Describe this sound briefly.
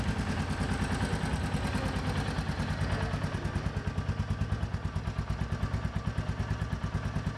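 Royal Enfield Meteor 350's single-cylinder J-series engine idling steadily through its stock silencer, an even, rapid beat of firing pulses. It runs smoothly, a sound the owner calls very refined.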